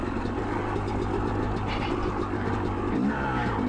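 A 2005 Yamaha YZ250's single-cylinder two-stroke engine running at low, steady revs on a rocky trail ride. A little past three seconds in, the revs dip and then climb again.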